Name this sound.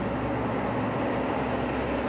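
traffic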